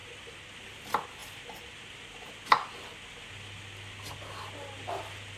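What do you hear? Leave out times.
Kitchen knife cutting strawberries and striking a wooden chopping board.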